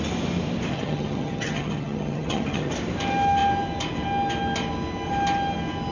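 Steady machinery hum of a container gantry crane at work, with scattered sharp metallic clicks. From about three seconds in, a repeating beep sounds on and off.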